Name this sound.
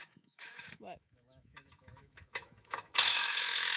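ratchet wrench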